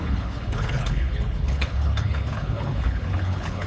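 Street ambience: people talking at a distance over a low steady rumble, with a few sharp clicks about a second in.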